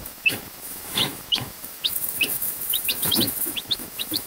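Day-old chicks peeping softly under a heat lamp: short high chirps, scattered at first and coming thicker and overlapping in the second half.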